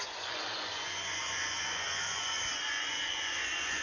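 Angle grinder running steadily with a high whine, its disc grinding through a corroded outboard steering cable's metal casing.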